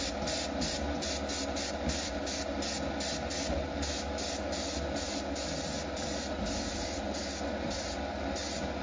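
Airbrush spraying thinned paint, its hiss starting and stopping in quick repeated bursts as the trigger is worked, with a few longer sprays. A steady low hum runs underneath.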